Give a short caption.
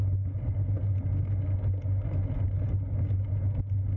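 Loud, steady rumble of wind and road vibration picked up by a seat-post-mounted GoPro Hero 2 as the bicycle rolls along a concrete sidewalk, with a few faint knocks.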